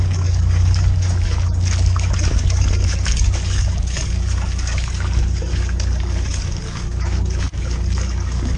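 Small garden fountain splashing and trickling into its stone basin, a steady patter of water over a constant low rumble.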